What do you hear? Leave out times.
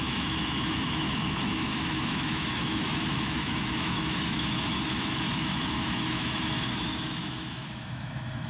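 Claas Dominator 88 SL combine harvester running under load while threshing rye: a steady diesel drone with held whining tones from the machine.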